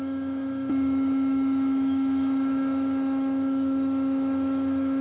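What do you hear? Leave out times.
Hydraulic mooring winch on a ship's bow running with a loud, steady hum of fixed pitch.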